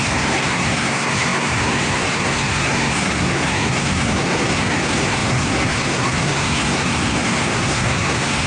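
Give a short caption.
Heavy rain pouring down and splashing on paved ground, steady and unbroken.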